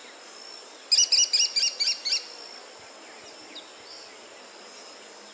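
American kestrel calling: a quick series of about eight sharp, evenly repeated high "kee" notes lasting about a second and a half, the falcon's typical loud, repetitive call. Faint chirps of other birds and a thin steady high tone sit behind it.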